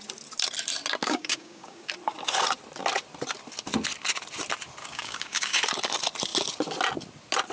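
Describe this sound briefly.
Cardboard box being opened and a table lamp unpacked by hand: the box and its packaging rustle and scrape, with many small irregular clicks and knocks as the parts are lifted out and the power cord is handled.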